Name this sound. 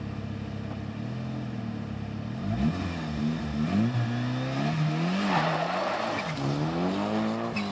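car engine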